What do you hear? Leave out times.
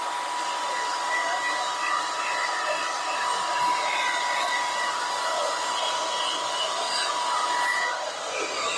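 Handheld hair dryer switched on and running steadily: an even blowing hiss with a thin, high, steady whine from its fan motor.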